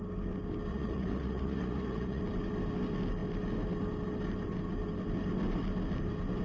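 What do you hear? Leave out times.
Cat wheeled skid steer's diesel engine running steadily, with an even low hum and a faint steady whine.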